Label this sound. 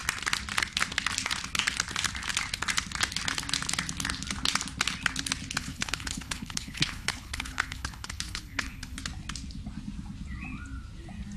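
clicking patter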